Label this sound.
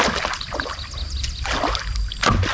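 water splashing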